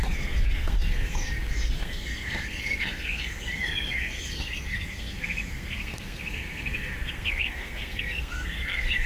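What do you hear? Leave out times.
Many small birds chirping and twittering in a dense, continuous chorus over a low rumble.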